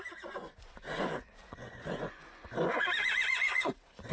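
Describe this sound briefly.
A horse whinnying: a few softer calls.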